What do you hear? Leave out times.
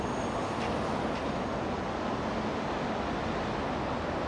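An MTR C-Train, a Chinese-built metro train, running along elevated track, heard as a steady, even noise blended with road traffic, with no distinct peaks.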